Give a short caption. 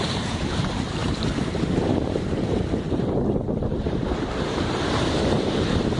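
Wind buffeting the microphone over the steady rush of water along a moving boat's hull.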